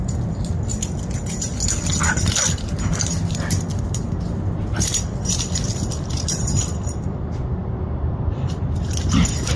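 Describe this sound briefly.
Huskies play-fighting.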